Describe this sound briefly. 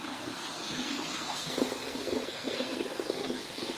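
Tap water running into a plastic bowl of tomatoes and splashing as they are rubbed clean by hand.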